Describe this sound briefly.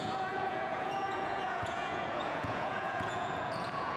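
Basketball game in a gym.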